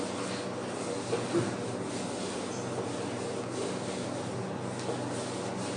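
Cloth wiping marker writing off a whiteboard: faint, repeated rubbing strokes over a low, steady hum.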